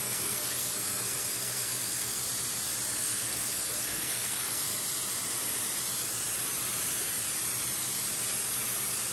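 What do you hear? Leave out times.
Pressure washer running steadily, its jet of water hissing against a car's painted side as soap foam is rinsed off.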